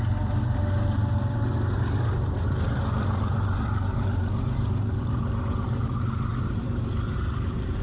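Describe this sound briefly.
GE Evolution-series diesel-electric freight locomotives passing close by with a steady deep engine drone.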